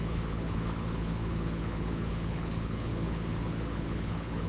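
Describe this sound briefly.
Steady hum and hiss of a running fan, with a low drone underneath and no sharp sounds.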